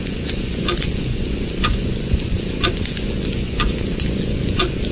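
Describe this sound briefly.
Sheet of origami paper being folded and creased by hand, a steady crackle of many small clicks and rustles.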